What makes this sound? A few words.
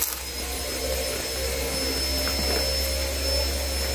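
motor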